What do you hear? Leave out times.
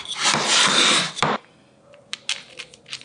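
Cordless drill boring into a beech-wood block in several short bursts.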